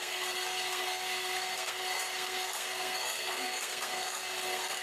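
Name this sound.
hand mixer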